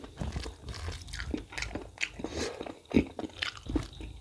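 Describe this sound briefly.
Close-up chewing and crunching of a mouthful of mutton innards curry and rice, with many irregular sharp clicks and crunches.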